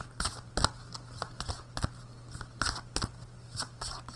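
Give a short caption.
Oracle cards being shuffled by hand: irregular quick clicks and flicks of card stock.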